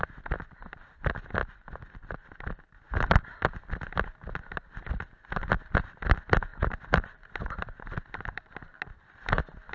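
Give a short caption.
A trail runner's quick, irregular footfalls thudding and crunching on a steep dirt and stone path during a fast downhill run, picked up by a chest-harness camera that jolts with each stride.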